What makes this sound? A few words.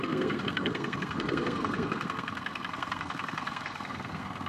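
tractor engine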